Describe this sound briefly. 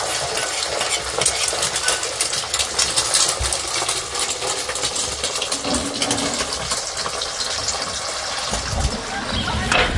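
Egg frying in oil in a pan on a gas stove, a steady sizzle with fine crackles.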